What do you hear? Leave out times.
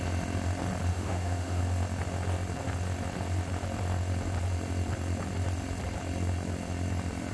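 Single-cylinder engine of a Mutt Akita 125 motorcycle under way through a slash-cut exhaust freshly repacked with glass fibre packing.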